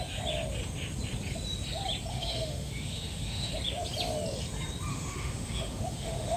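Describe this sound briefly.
Spotted doves cooing.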